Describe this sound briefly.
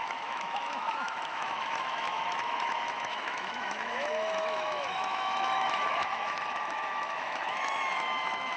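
Large arena crowd cheering and applauding continuously, loud, with many high shouts, screams and whistles rising above the steady clapping.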